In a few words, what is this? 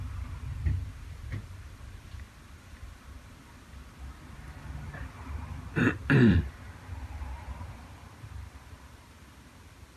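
throat clearing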